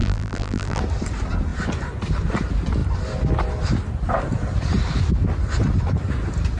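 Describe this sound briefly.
Footsteps on a sandy dirt orchard track, irregular soft steps over a steady low rumble.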